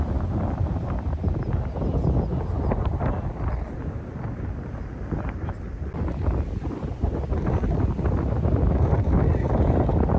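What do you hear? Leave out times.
Strong wind buffeting the microphone.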